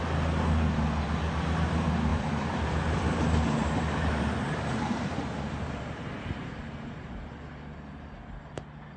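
Diesel passenger train running past the platform: a low engine hum and wheel-on-rail roar build up, then fade steadily as it moves away. Two faint sharp clicks near the end.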